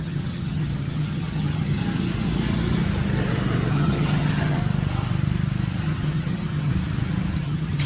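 Outdoor ambience: a steady low rumble with a short, high rising chirp repeating every second or two, and a brief click near the end.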